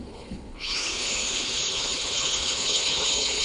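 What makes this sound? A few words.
toy drone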